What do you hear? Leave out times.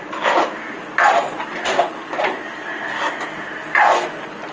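Metal ladle scraping and knocking against a steel kadai as thick chicken gravy is stirred.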